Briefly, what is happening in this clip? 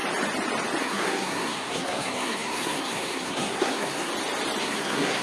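Muddy floodwater from heavy rainfall rushing and churning along a flooded channel in a steady rush.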